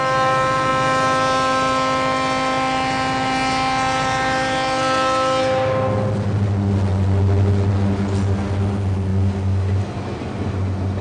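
Diesel locomotive air horn sounding one long steady blast for about six seconds as the train approaches. After the horn cuts off, the locomotive's diesel engine rumbles low as the train passes.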